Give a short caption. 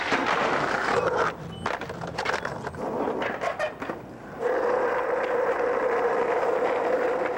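Skateboard wheels rolling on pavement and concrete, broken again and again by sharp clacks of boards popping, landing and striking curbs.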